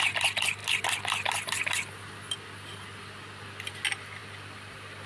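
Eggs being beaten with a metal utensil in a ceramic bowl: rapid clinks of metal against the bowl, about five a second, that stop about two seconds in. A low steady hum stays underneath, with one more clink later.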